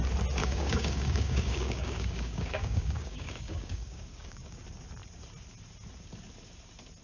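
Dacia Duster 1.3 TCe 4x4 driving away up a brushy forest track: the engine and tyre rumble fades steadily until it is almost gone near the end. Frequent crackles and snaps of twigs and brush under the tyres and against the body run through it.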